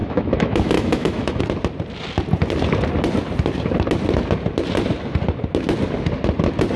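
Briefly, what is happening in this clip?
A 30 mm, 147-shot consumer fireworks cake (Extreme Fireworks Bonneville) firing without pause.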